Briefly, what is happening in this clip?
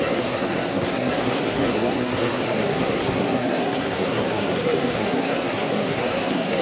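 Steady rush of a fast, muddy river pouring over rocks and rapids.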